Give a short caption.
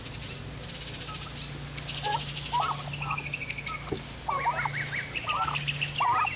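Poultry calling again and again.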